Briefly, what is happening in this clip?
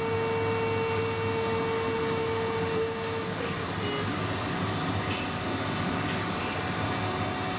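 Flatbed cutting plotter running as it cuts printed overlay sheets: a steady machine hiss over a low hum.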